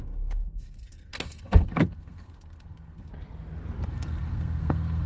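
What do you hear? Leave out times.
Handling noise as someone gets out of a car: keys jangling.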